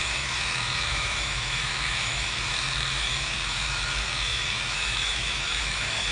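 Electric pet grooming clippers running steadily as they shear a Havanese's body coat short.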